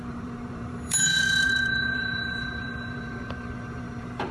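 A single bright bell-like chime, struck once about a second in, ringing on at a clear high pitch and fading slowly over about three seconds, over a faint steady low hum.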